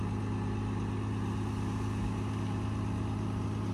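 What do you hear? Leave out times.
Heavy diesel engine running loudly at a steady, constant speed, starting abruptly.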